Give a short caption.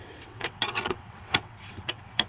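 Box-end wrench working a seat-mounting bolt as it is tightened: a dozen or so sharp metal clicks and clinks at irregular intervals.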